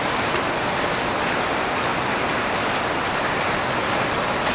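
Steady hiss of rain falling. Near the end come two short, high, downward-sliding bird chirps.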